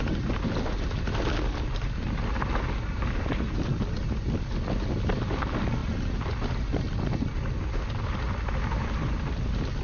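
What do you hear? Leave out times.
Wind buffeting the microphone over the rumble of a 27.5+ hardtail mountain bike's tyres on a rough dirt single track, with frequent small knocks and rattles as it rides over bumps.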